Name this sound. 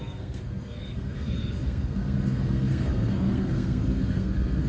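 vehicle engine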